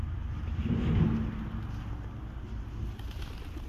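Outdoor rumble of wind on the microphone around a flock of feral pigeons, with a low steady tone swelling about a second in and fading away.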